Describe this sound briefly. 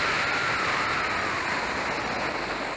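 Wind rushing over the onboard camera of an electric Avios Super Tucano RC plane in flight, with the motor and propeller whining, their pitch wavering up and down.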